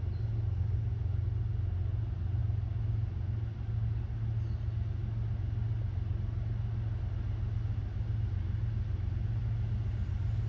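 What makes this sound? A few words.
diesel locomotive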